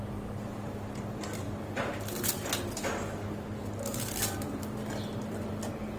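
Dry instant noodle blocks being crumbled by hand into a pot of water, giving a few soft, scattered crackling crunches over a faint steady low hum.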